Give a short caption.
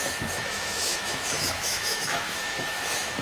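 Plastic K'nex pieces handled and set down on a wooden table.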